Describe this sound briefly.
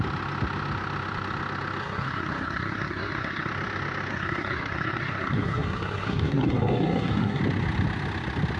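Tümosan 8095 tractor's diesel engine running steadily, driving an irrigation pump through a large hose, with a few irregular low rumbling surges.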